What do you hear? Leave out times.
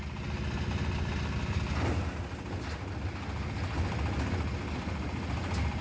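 13 hp diesel engine running steadily, powering a palm fruit stripping (brondol) machine, with a few light knocks over the steady rumble.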